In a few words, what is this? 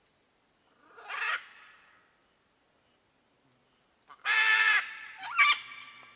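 macaw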